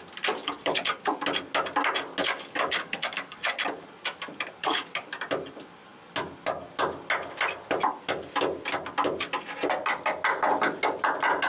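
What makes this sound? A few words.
chisel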